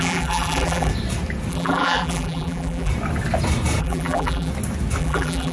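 Canaries bathing in a shallow stone birdbath, fluttering their wings in the water: two short splashes, the louder one about one and a half seconds in, over a steady low background hum.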